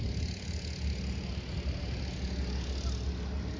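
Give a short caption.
Heavy dump truck's diesel engine running steadily as the truck drives over the site.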